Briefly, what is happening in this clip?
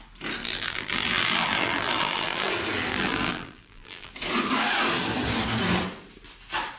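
Protective plastic wrap being peeled and crinkled off a new refrigerator, in short irregular rips and rustles.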